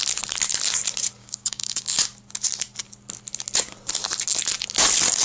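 Foil wrapper of a hockey card pack being torn open and crinkled by hand, a dense crackling with a louder rip near the end.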